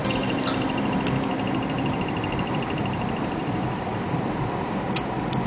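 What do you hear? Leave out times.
Steady road and engine noise inside the cabin of a moving Toyota Corolla.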